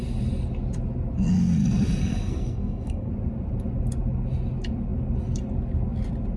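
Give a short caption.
Steady low hum of an idling vehicle heard inside its cabin.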